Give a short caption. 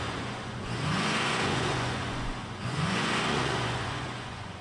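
2023 Ford F-250 Super Duty's 6.7-litre Power Stroke turbo-diesel V8 being revved in four quick blips, each rising and falling in pitch.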